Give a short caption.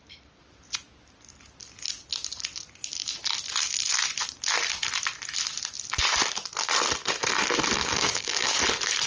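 Thin plastic piping bag crinkling and tearing as it is pulled apart and peeled off a lump of soft clay.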